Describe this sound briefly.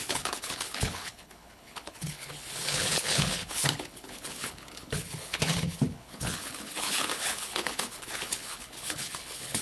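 Packing material being handled: styrofoam end caps rubbing against cardboard and a scanner's plastic bag crinkling, in irregular bursts with a few short pauses.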